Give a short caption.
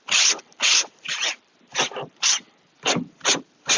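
Paper towel rubbed back and forth over a glue-wet, fabric-covered plywood panel.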